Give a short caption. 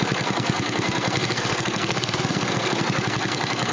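Briggs & Stratton 5 hp single-cylinder flathead engine running on an adapted, fully adjustable float-bowl carburetor as the carburetor is adjusted by hand.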